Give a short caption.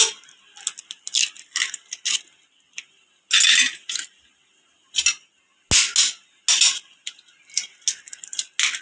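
Raw eggs being cracked into a stainless-steel mixing bowl.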